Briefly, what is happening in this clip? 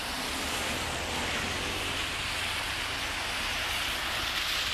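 Strong storm wind blowing steadily, buffeting the microphone with a low rumble under a broad hiss.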